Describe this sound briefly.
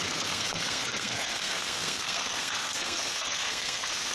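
Steady rain falling in a thunderstorm, an even hiss.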